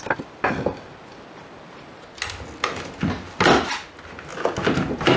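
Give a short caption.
Wooden pieces clicking and knocking as they are handled.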